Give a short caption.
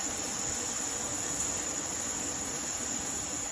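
Steady jet aircraft noise.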